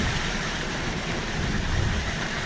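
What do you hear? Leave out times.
Rushing water and wind of a racing yacht sailing fast through the waves.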